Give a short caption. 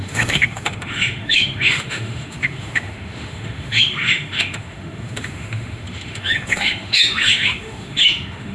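Fledgling yellow-vented bulbuls in a bamboo cage fluttering their wings in quick, irregular bursts with short, sharp calls while being hand-fed, the begging of young birds at feeding.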